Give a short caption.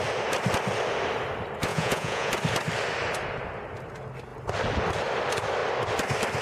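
Glock pistol shots in an IPSC stage, fired in quick strings with short pauses between them, over a steady rushing hiss.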